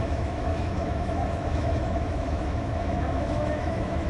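Steady low rumble of department-store background noise, with a faint steady hum and no distinct events.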